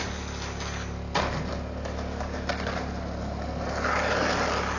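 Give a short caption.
Skateboarding on concrete.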